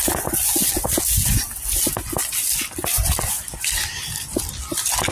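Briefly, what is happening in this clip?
Footsteps and rustling as someone walks through long dry grass and along a gravel path: an irregular run of short crackles and swishes.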